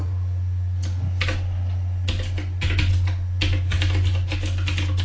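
Typing on a computer keyboard: a few separate keystrokes, then a quicker run of key clicks from about halfway through, over a faint steady low hum.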